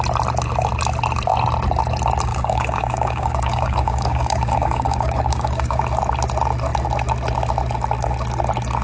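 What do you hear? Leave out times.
Single-serve coffee maker pouring a thin stream of coffee into a ceramic mug: a steady patter of liquid over a low, even machine hum.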